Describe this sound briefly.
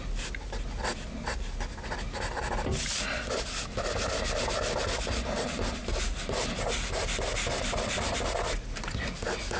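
Graphite pencil scratching on sketchpad paper in many short, quick strokes.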